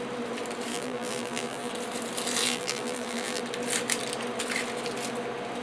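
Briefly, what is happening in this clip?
Dry, papery onion skin being peeled off a yellow onion by hand: a few short crackling rustles.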